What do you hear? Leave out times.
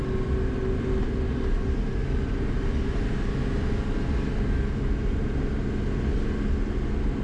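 Old converted camper van on the move: steady engine and road rumble.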